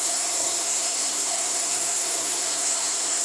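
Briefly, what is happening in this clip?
Canister vacuum cleaner running steadily, a continuous motor and airflow noise.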